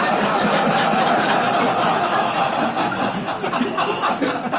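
Audience laughing at a punchline, loudest at the start and slowly dying down.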